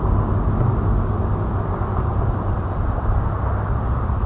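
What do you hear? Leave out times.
Wind buffeting the microphone: a steady, loud rumble with no distinct events.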